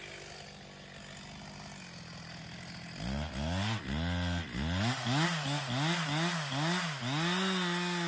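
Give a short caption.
Stihl MS 361 single-cylinder two-stroke chainsaw sawing through pine windfall, its engine revving up and dropping back in repeated bursts.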